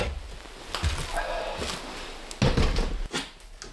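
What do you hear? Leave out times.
Several knocks and thumps of kindling, a bucket and a lantern being handled and set down on a wooden cabin floor.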